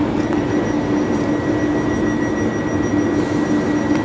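Stationary passenger train standing at a platform, its onboard equipment giving a steady hum with a constant low tone. A steady high-pitched tone joins about half a second in.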